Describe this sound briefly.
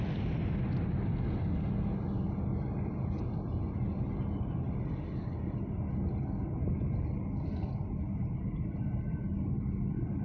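Boat engine running steadily, a low drone heard from on board, with water and wind noise over it.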